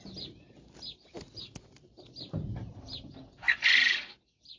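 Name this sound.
quail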